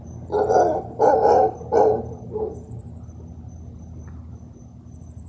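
Mantled howler monkey calling: a run of four loud barking calls in the first few seconds, the last one fainter, then stopping.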